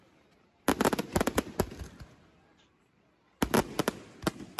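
Fireworks shells exploding in rapid volleys of sharp cracks and bangs. One cluster of a dozen or so reports comes about a second in and dies away, and a second cluster follows about three and a half seconds in.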